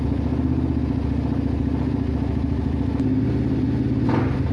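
Kawasaki KLX motorcycle fitted with a Honda Tiger (GL200) 200 cc single-cylinder four-stroke engine, idling steadily.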